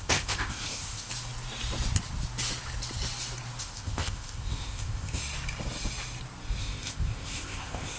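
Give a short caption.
A man biting into a sandwich and chewing it close to the microphone: irregular wet mouth clicks and smacks, over a low steady hum.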